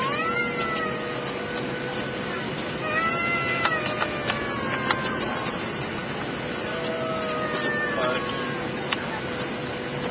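Steady airliner cabin noise, the rush of the engines and airflow with a steady whine in it. Over it come three short rising-and-falling cries, about a second each, near the start, in the middle and about two-thirds through.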